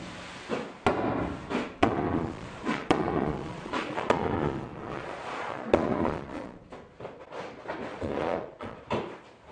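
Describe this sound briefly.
Stiff tar paper crinkling and scraping against a board wall as it is handled and pressed flat, with scattered knocks.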